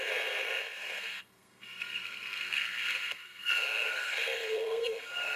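Radio static and garbled snatches of broadcast sound, thin and tinny, broken by a few short gaps like a receiver jumping between stations.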